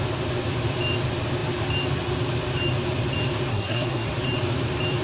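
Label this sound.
cooktop beeper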